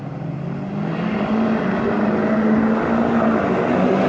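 Two diesel pickup trucks accelerating hard down a dirt drag strip. The engine note rises in pitch over the first two seconds and then holds, and the sound grows steadily louder as they come down the track.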